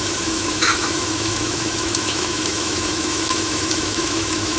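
Hot oil sizzling steadily in a cooking pot as it fries sliced onions, garlic, ginger and whole spices, with a couple of sharp pops, one about a second in and one a little past the middle.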